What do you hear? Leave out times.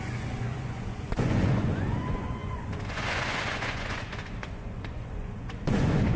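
Aerial fireworks.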